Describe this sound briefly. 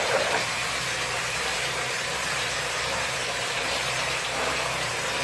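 Machine plastering: a compressed-air spray gun blasting plaster onto a brick wall, making a steady loud hiss, with a steady low machine hum underneath.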